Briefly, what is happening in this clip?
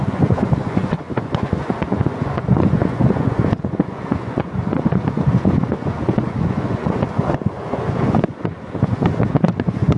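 Wind buffeting the microphone at the window of a moving train, over the train's running rumble. It is a continuous gusty rush with rapid crackle.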